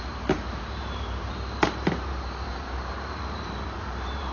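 Three sharp clinks of hand tools and bracket hardware being handled while a minivan tailgate's brackets are fitted, the last two close together.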